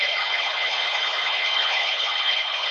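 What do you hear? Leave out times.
F-15E Strike Eagle's twin turbofan engines whining at taxi power: several steady high tones over a broad rush.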